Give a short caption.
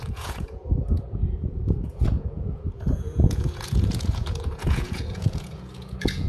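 Handling noise from unboxing a die-cast toy car: the cardboard box tapping and scraping.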